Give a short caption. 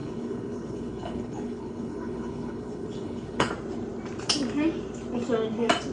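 Kitchen utensils and dishes being handled.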